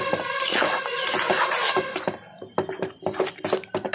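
A spatula stirring and scraping thick masala paste frying in oil in a kadai, in rough strokes during the first two seconds, followed by a few sharp taps of the spatula against the pan near the end.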